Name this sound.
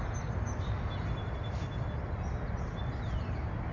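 birds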